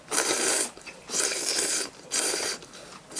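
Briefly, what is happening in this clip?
A person slurping instant ramen noodles hard and fast off chopsticks, in a string of about seven quick, loud slurps with short pauses between them.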